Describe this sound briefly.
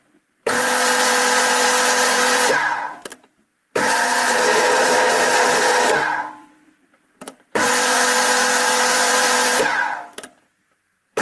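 Paulimot PM2500 benchtop metal lathe running in short bursts while single-point threading a steel bolt.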